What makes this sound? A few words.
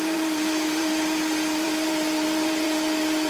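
blender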